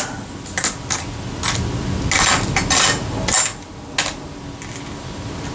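Small metal screws and camera parts clinking and rattling as they are picked through in a container of spare parts: an irregular scatter of light clicks, loudest about two to three and a half seconds in.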